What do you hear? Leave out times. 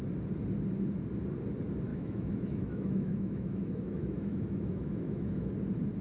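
Steady in-flight cabin drone of an Embraer ERJ-190 airliner: its CF34-10E turbofan engines and the airflow over the fuselage make an even, low rumble that does not change.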